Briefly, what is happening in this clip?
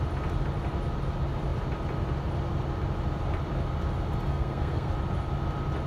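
Inside a Volvo B9TL double-deck bus under way: the 9.4-litre six-cylinder diesel runs steadily.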